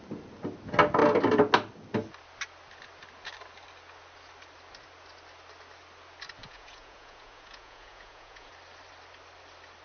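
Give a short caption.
Light clicks and taps of small metal parts being handled at the rear of a mini lathe's spindle as the adjustable spindle stop is fitted.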